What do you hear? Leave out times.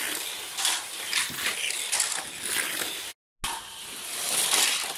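Matchbox Scorpion toy cars with rewound electric motors running on plastic track.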